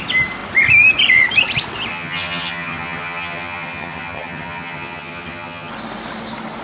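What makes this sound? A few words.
blackbird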